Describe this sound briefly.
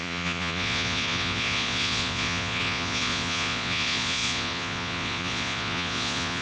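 Distant three-foot-gauge steam locomotive working with its train: a steady rumble of exhaust.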